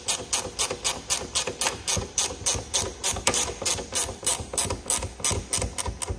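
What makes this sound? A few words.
ratchet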